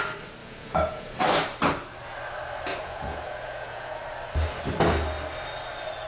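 Frying pan and utensil clattering as cooked chicken pieces are turned out of the pan into a bowl: a run of sharp knocks and clanks with a short scrape, the loudest knock about four and a half seconds in.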